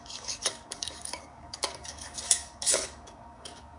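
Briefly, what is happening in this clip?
Glass canning jars and metal lids being handled on a kitchen counter: scattered light clicks and taps.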